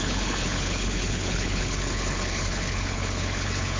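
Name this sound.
utility vehicle engine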